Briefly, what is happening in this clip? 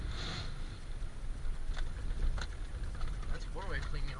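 Ford Super Duty pickup driving through a mud hole, heard from inside the cab: a steady low engine and drivetrain rumble with scattered knocks and jolts from the rough ground.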